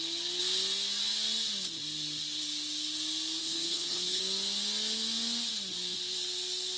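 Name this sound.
motorcycle exhaust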